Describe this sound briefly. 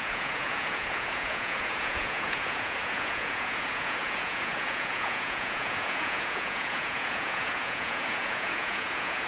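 Steady rushing of water.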